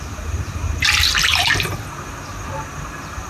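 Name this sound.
pouring water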